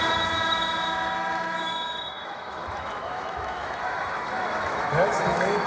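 Arena game horn sounding one steady blast of about two seconds, marking the end of the half, over the noise of a large crowd.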